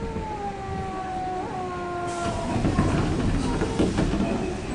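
Nagoya Municipal Subway 2000 series train with an IGBT VVVF inverter braking into a station. The inverter whine falls slowly in pitch as the train slows. A hiss and heavier rumble follow about two seconds in, and a single sharp knock comes near the end.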